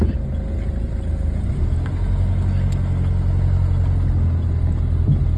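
A Dacia car's engine running steadily, heard from inside the cabin while the car is driven slowly, growing a little louder about one and a half seconds in.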